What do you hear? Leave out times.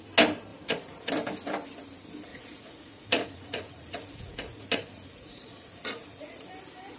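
Spatula knocking and scraping against a nonstick frying pan while a methi paratha is pressed and moved, over a faint sizzle of the paratha frying in a little oil. The knocks come irregularly.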